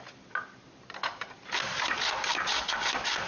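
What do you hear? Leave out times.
Baby carrot rubbed quickly up and down a handheld grater with a catch container.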